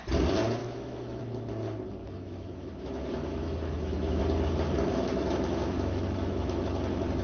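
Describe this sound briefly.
Pontiac G8's supercharged LSA V8, built to 408 cubic inches, cold-started.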